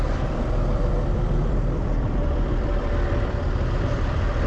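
Excavator's diesel engine running close by, a steady, loud rumble with a steady whine above it.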